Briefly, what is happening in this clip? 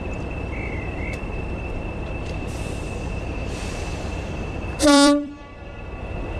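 A Class 40 diesel-electric locomotive running with a low engine rumble and its high, steady turbocharger whistle.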